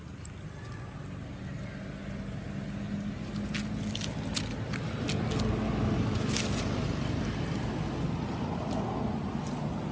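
A motor vehicle's engine hum passing by, growing louder to a peak about halfway through and then fading. Short crackles of dry leaves sound in the middle.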